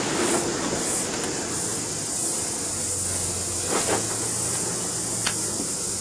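Nissan Patrol 4WD engine running at low revs as it crawls over tree roots in a dry creek bed, a steady low hum under a hiss. A crack sounds about three and a half seconds in, and a sharp click a second and a half later.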